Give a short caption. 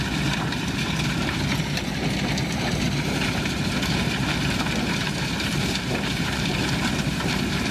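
Kobelco hydraulic excavator's diesel engine running steadily under load.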